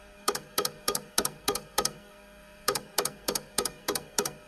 Poznan, Mateckiego Street - clicking of dying tape plaer
last breaths of an old tape player. it's beyond repair. twitching, buzzing and ticking.
Poznań, Poland